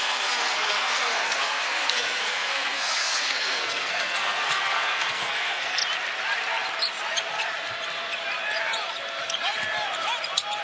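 A basketball being dribbled on a hardwood court, its bounces heard as sharp knocks over the steady noise of an arena crowd.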